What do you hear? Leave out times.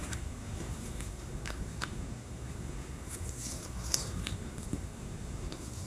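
Sparse, sharp clicks and taps of a plastic eyeshadow case and plastic spatula being handled.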